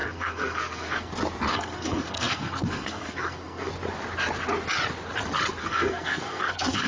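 A German Shepherd and a Staffordshire Bull Terrier play-fighting in a sand pit: a dog panting, with paws scuffing and kicking through the sand in short, uneven scrapes.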